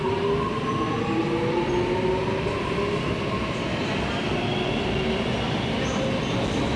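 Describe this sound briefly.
Electric metro train heard from inside the carriage as it pulls away from a station: the traction motors whine in several tones that rise steadily in pitch as the train picks up speed, over a continuous rumble of wheels on track.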